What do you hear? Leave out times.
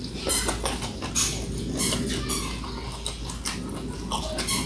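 Close-up eating sounds: wet lip smacks and chewing clicks as shrimp in sambal and rice are eaten by hand.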